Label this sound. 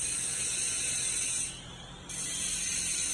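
static noise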